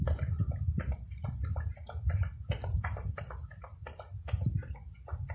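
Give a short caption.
A dog chewing its food.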